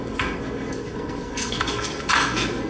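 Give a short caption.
Ice cubes being pried out of a plastic ice cube tray and dropped one by one into a blender cup of cut fruit: a string of separate sharp clicks and clatters.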